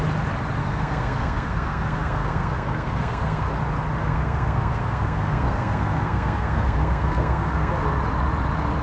Pont routier de Cressin-Rochefort, Cressin-Rochefort, France - Sous le pont.
Via Rhôna sous le pont de Cressin_Rochefort . insectes, cyclistes passant sur les barrières canadiennes, passage d'un hors-bord .